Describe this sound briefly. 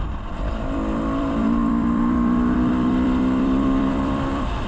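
Yamaha sport motorcycle's engine pulling under throttle at speed, with steady wind rush on the microphone.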